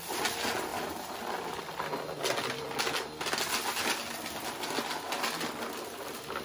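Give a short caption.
Bagless upright vacuum cleaner running over carpet as it sucks up a mix of small hard debris, which clatters and rattles through the nozzle into the dust cup in uneven bursts.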